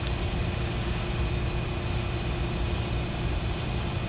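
Steady room tone: a low rumble with an even hiss over it, unchanging throughout, with no distinct event.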